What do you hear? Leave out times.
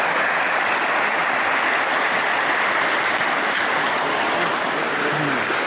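Steady rush of a mountain stream.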